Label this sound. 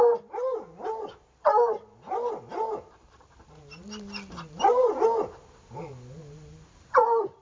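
dog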